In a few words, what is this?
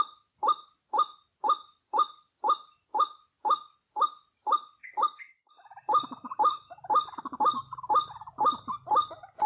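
waterhen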